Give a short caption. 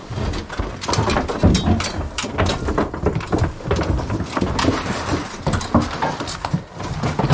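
A heavy object being slid down by hand, scraping and bumping with many irregular knocks and clunks.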